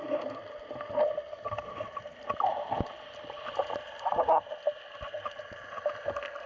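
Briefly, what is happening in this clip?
Underwater sound picked up by a diver's camera: a steady hum with a couple of overtones, broken by irregular knocks and rushes from the diver moving in the water.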